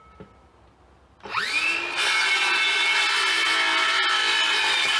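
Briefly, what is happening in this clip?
Circular saw cutting a treated pine 1x6 board.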